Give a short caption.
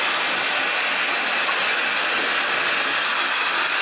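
Water running from the tap into a bathtub as it fills, a steady rushing hiss.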